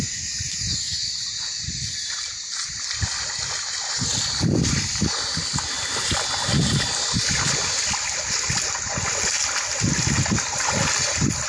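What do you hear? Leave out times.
Shallow river water trickling and splashing, with wind buffeting the microphone in irregular low rumbles.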